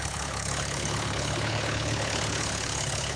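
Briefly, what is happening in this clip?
Mahindra 475 DI tractor's four-cylinder diesel engine running steadily as the tractor drives over spread paddy straw.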